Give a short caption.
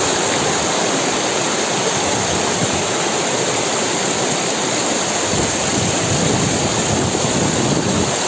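Spring-fed mountain stream rushing over rocks: a steady, even rush of white water.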